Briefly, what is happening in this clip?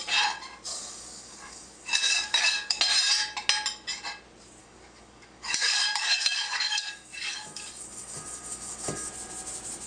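A metal spoon stirring and scraping dry-roasting ground acorns around a cast-iron pan, in quick repeated strokes with a ringing metal tone.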